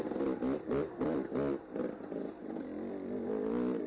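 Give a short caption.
Dirt bike engine repeatedly revving up and easing off on a rough trail, with frequent short knocks and clatter over rocks.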